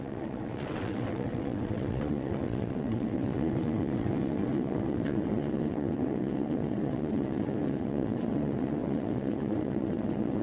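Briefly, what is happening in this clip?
Airbus A330 cabin noise on landing: a steady rumble of engines and airflow.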